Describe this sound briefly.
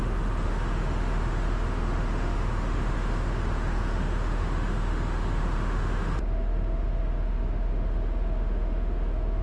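Helicopter running with steady engine and rotor noise and a constant mid-pitched whine.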